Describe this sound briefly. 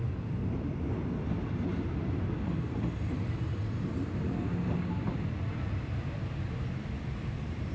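Passenger train rolling past, a deep rumble of wheels and running gear that slowly fades away.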